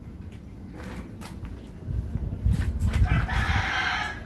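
A rooster crows once, starting about three seconds in. The crow opens rough and harsh and ends in a drawn-out note that falls in pitch.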